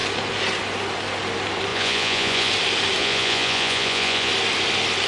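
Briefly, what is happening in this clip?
Chopped onion frying in olive oil in a nonstick pan.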